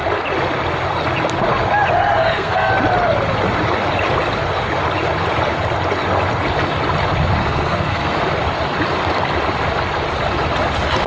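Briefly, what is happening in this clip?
Shallow river water running steadily over stones.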